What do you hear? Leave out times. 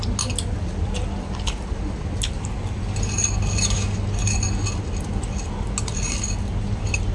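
Metal spoon and fork clinking and scraping now and then against a ceramic noodle bowl while eating, over a steady low hum.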